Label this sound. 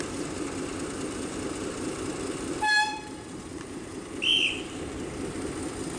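railcar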